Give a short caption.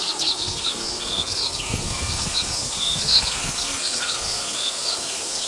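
Small birds chirping and singing busily: many short high notes, repeated arched chirps and quick downward trills, over a low, irregular rumbling.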